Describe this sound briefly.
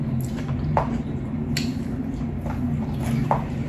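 Close-up chewing and biting into crunchy hard-shell tacos, with scattered crisp crunches and mouth sounds over a steady low hum.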